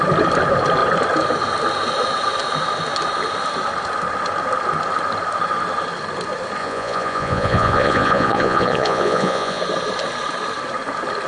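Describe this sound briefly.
Scuba diver breathing through a regulator underwater: bubbles rush out on each exhalation.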